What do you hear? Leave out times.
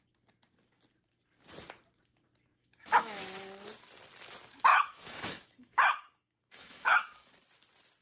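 A dog barking in short single barks, about a dozen in all, spaced irregularly with brief pauses.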